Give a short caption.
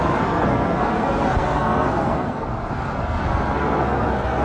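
Traffic on a dual carriageway passing close by: a steady rush of tyre and engine noise from lorries and cars.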